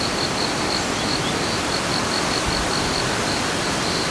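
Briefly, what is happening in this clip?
Tropical forest ambience: insects chirring in a fast, steady, high-pitched pulse over an even background hiss.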